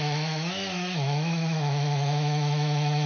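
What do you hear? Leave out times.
Chainsaw running steadily under load, cutting through a tree trunk.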